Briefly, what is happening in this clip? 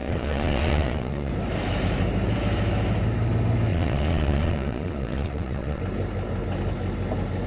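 1993 Ford F-250's 7.3-litre IDI V8 diesel running at low speed, heard close up from the front fender. The engine pulls and eases off several times.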